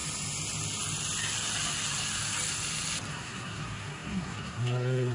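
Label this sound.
sizzling meat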